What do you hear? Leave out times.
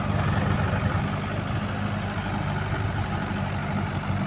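Diesel engines of two tractors, a Swaraj 735 FE and a Mahindra, running steadily under heavy load as they pull a fully loaded trolley together.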